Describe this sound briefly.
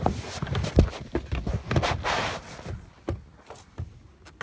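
Handling noise: knocks, scrapes and rustling as a hand-held phone is moved about inside a car.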